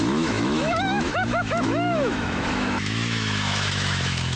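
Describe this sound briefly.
The single-cylinder four-stroke engine of a brand-new 2021 KTM 350 XC-F dirt bike, ridden on its first run with its FMF exhaust. The revs rise and fall over and over.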